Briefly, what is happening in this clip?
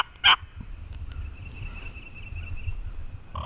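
Wild turkeys calling.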